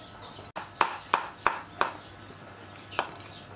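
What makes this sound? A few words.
cleaver chopping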